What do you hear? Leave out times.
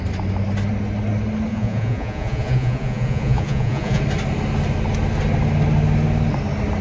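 Engine of a US military truck on the road, running steadily.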